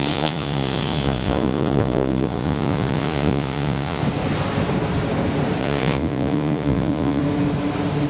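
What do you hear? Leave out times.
A C-2 Greyhound's twin turboprop engines grow loud as it comes in low over the carrier deck to land, the engine note sliding down in pitch as it passes.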